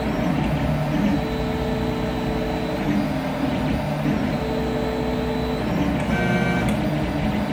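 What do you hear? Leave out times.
Homebuilt CoreXY 3D printer running a print: its stepper motors whine in short tones that change pitch with each move of the print head, over the steady hiss of its cooling fans.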